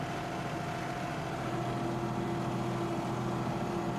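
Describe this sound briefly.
Ursus 6024 tractor engine running steadily under load as it pulls a seed drill.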